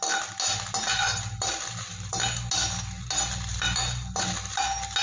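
A metal spatula scrapes dried red chillies around a large aluminium kadai as they roast, in quick repeated strokes of about two a second.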